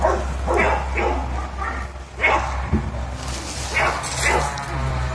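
Dogs barking: about seven short barks and yips with gaps between them, over a steady low rumble.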